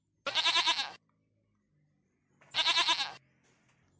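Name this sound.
animal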